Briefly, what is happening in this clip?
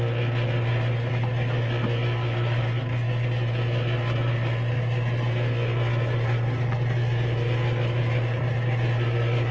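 Electric motor of a Harbor Freight cement mixer running steadily with a strong, even hum as it turns a barrel trommel sifting compost.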